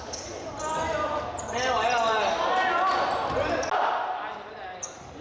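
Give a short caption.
Basketball game in a large indoor hall: a basketball bouncing on the wooden court amid players' shouting voices, which echo in the hall.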